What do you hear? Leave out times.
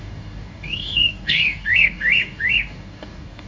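Kurrichane thrush singing.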